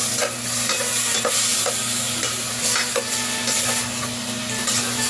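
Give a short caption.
Pork pieces sizzling in a stainless steel pot as a spatula stirs them.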